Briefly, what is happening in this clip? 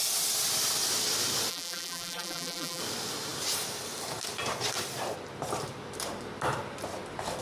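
Milk poured onto hot ghee-roasted flour and sugar in a kadai, hissing loudly at once.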